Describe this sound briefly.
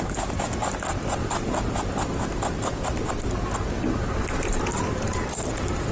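Rabbit chewing shredded cabbage leaves: a fast, faint run of crisp crunching clicks that goes on without a break.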